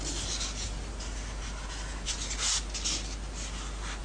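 Soft scraping and rubbing of a small plastic tool drawn along modelling paste on a mat, in short strokes, with one louder scrape a little past the middle.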